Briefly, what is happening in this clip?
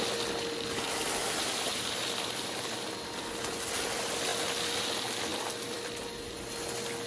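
Vacuum cleaner running steadily with a constant motor whine.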